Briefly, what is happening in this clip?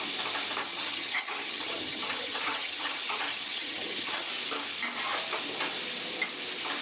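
Ground spice paste sizzling in hot oil in a stainless-steel kadai, with a flat steel spatula scraping and tapping against the pan over and over as it is stirred. The paste is ginger, poppy seed, cumin, chilli powder and green chilli.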